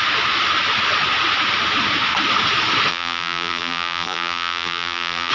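Steady rush of a small waterfall splashing onto rocks and running down a shallow stream, with two brief sharp clicks in the middle.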